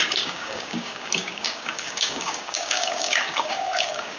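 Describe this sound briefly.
People eating rice and fish curry by hand from metal plates: faint, irregular clicks and wet smacks of fingers working the food on the plates and of chewing.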